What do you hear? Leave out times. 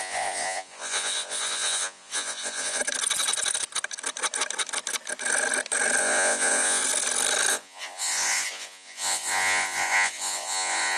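An angle grinder with a sanding disc runs with a steady hiss on the steel cleaver blade.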